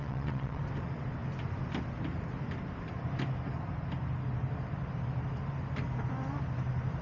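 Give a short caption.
A motor running steadily, a low hum, with faint scattered clicks over it.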